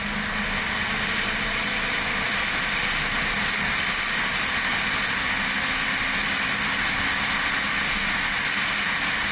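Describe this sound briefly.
Car engine running at track speed.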